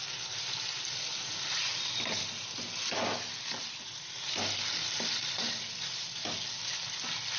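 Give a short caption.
Marinated chicken pieces sizzling in hot oil in a non-stick kadai, a steady frying hiss with a few sharp clacks and spits scattered through.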